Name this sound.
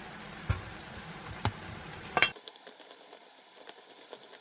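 food mixing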